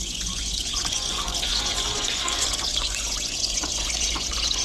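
Steady rush of water into a pot of water, with small splashes and faint clicks.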